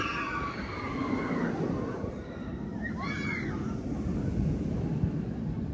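Steel roller coaster train running along its track with a steady low rumble, riders' voices shrieking over it near the start and again about three seconds in.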